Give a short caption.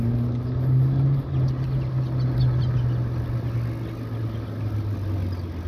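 A motor vehicle's engine running.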